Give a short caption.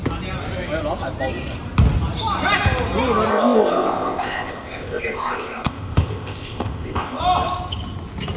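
Dodgeballs thudding on the gym floor and against players, with players shouting and calling out across the court.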